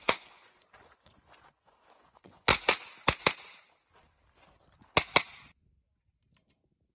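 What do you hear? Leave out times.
Pistol-caliber carbine fired in quick double taps.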